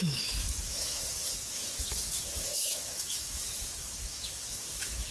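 Thin young bamboo shoots being gripped and snapped off by hand: soft rustling with a few sharp snaps in the middle, over a low rumble on the microphone.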